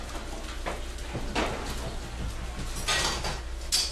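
Commercial kitchen clatter: pans, plates and utensils knocking and clanking in a few sharp strikes over a steady low hum.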